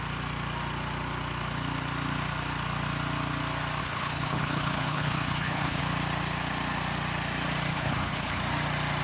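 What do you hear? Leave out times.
Cub Cadet 3X 30 HD three-stage snow blower's engine running steadily under load while it clears snow and blows it out of the chute.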